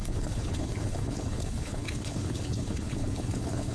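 Wood fire crackling in a fireplace: a steady low rumble of burning with scattered small sharp pops and crackles, one clearer pop a little past two seconds in.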